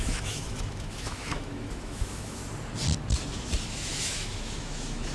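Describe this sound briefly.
Pages of a paperback book being turned and leafed through close to a microphone: two papery swishes, with a few soft knocks from handling the book.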